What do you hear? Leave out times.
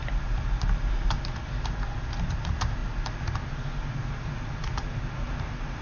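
Typing on a computer keyboard: irregular, scattered keystroke clicks over a steady low hum.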